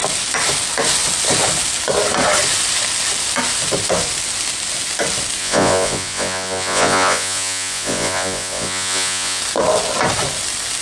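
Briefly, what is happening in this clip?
Raw rice with chopped onion and garlic sizzling in hot oil in a caldero, stirred continuously, with frequent irregular scrapes and clinks of the utensil against the pot.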